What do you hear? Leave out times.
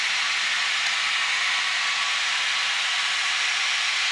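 Steady in-flight cabin noise of a small plane: a loud, even hiss of engines and airflow over a low steady hum.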